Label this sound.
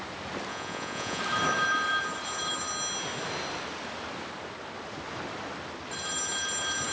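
phone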